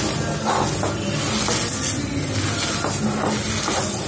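A bare hand mixing a crumbly mixture of grated carrot, torn bread pieces, chopped onion and spices in a bowl: faint, irregular rustling strokes.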